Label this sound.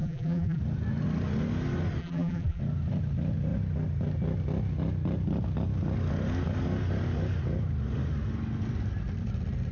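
ATV engine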